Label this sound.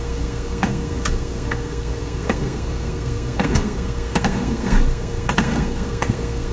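computer mouse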